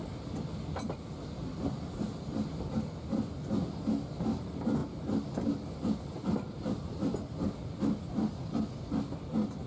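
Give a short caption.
LSWR S15 class 4-6-0 steam locomotive working steadily, heard from a carriage behind it.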